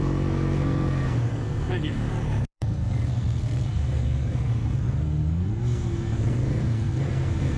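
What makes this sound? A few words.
ATV engine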